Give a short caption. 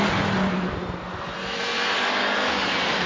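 Audi Quattro rally car's turbocharged five-cylinder engine at full effort on a tarmac stage, revving up and dropping back at each gear change over several fast passes.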